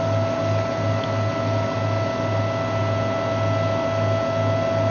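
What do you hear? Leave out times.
MendelMax 3D printer running at slow print speed.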